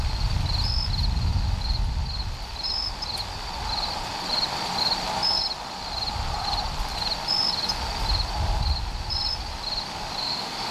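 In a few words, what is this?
cricket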